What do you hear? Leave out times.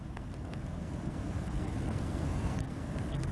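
A train horn's chord sounds over the low rumble of a train.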